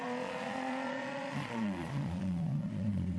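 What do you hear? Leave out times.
Lamborghini Murciélago V12 idling and revved again and again in short blips that rise and fall in pitch.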